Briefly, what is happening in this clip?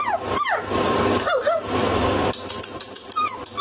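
Four-week-old rough collie puppy whimpering.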